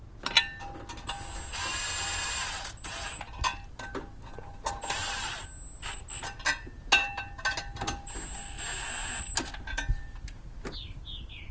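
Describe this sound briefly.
Milwaukee cordless impact wrench running in several short bursts with a high motor whine, driving nuts onto the bolts that hold a vacuum canister to its bracket. Between the runs, metal clicks and clinks from the nuts, bolts and socket being handled.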